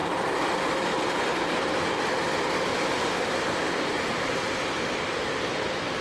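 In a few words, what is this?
jet engine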